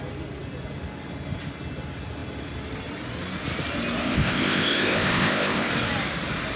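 A bus passing on a wet road: engine and tyre hiss swell to a peak about five seconds in, then ease off.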